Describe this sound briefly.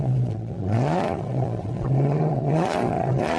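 Car engine revving over and over.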